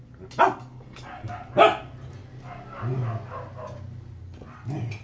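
Dog barking in play: two sharp barks about a second and one and a half seconds in, then two softer, lower barks.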